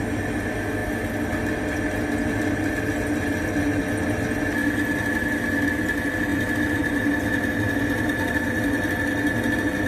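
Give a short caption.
Centre lathe running while a boring bar cuts the inside of a thick-walled steel tube, a steady machine hum.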